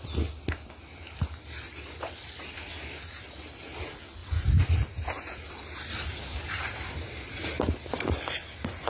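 Footsteps of several people walking through grass and brush along an overgrown path, with scattered rustles and light knocks. A low bump comes about four and a half seconds in, and a cluster of sharper clicks near the end.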